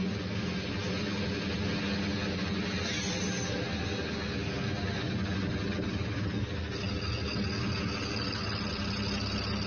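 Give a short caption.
Cummins ISBe 6.7 six-cylinder turbodiesel of a 2017 Agrale MT17.0 LE city bus, heard from on board.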